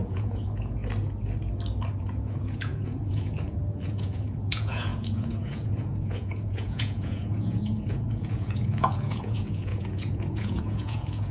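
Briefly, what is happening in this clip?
Close-up chewing of a raw shrimp dipped in seafood sauce: wet chewing with many small mouth clicks and smacks, over a steady low hum.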